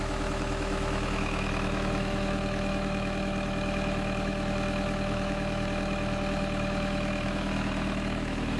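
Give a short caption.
Diesel engine of a 2009 Airman PDS185S towable air compressor, a Nissan TD-27 four-cylinder, running at a steady idle.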